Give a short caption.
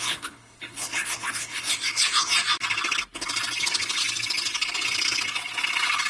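Hand file rasping back and forth across the riveted grip of a sword in quick repeated strokes, with a few brief pauses.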